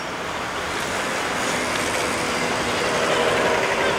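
Steady road-traffic noise that grows slowly louder, with a faint engine-like hum coming in near the end.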